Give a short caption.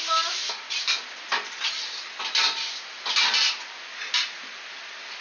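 Metal ladle clanking and scraping against a wok over a frying sizzle.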